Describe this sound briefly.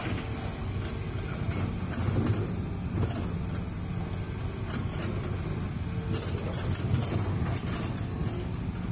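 Hitachi Zaxis 210 excavator's diesel engine running steadily, with the bucket crunching and scraping over crushed stone as it levels it, giving irregular knocks and grinding over the engine.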